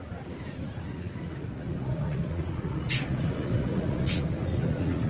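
Town-centre street traffic: a steady hum of passing vehicles, with a low engine sound growing louder in the second half, and a couple of short sharp clicks.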